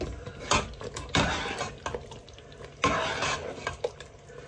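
A metal spoon stirring thick apple pie filling in a cooking pot: a few sharp clinks of the spoon against the pot, and two scraping sweeps through the thickened apples about 1.2 and 2.5 seconds in.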